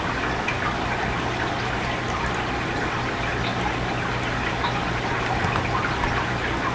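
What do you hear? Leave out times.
Steady hiss with a low, even hum: the recording microphone's background noise, with a few faint clicks scattered through.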